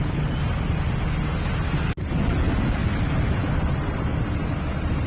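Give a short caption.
Loud, steady rumble of wind buffeting the microphone on a moving motorbike.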